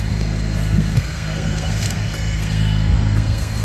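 A steady low hum of a running engine or motor, with a few faint clicks over it.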